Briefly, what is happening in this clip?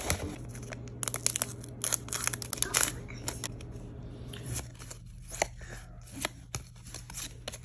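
Trading cards handled and flipped through by hand: stiff card stock sliding, snapping and tapping against card, with rustling and crinkling.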